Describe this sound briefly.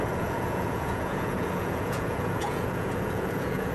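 Steady cockpit noise of a jet aircraft on final approach: an even rush of airflow and engine hum heard inside the flight deck, with a few faint clicks, two of them close together late on.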